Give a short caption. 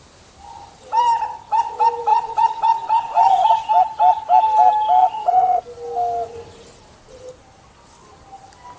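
Zebra dove (perkutut) cooing.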